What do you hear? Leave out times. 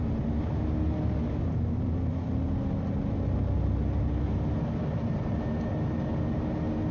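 Volvo B7TL double-decker bus on the move, with its Volvo D7C-275 engine and cooling fans running.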